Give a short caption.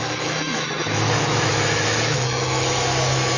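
Mega truck's engine running hard under load while pulling in a truck tug-of-war: a steady, deep drone.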